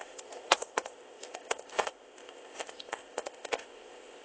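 Typing on a computer keyboard: an irregular run of key clicks with a brief pause a little after two seconds in, over a faint steady hum.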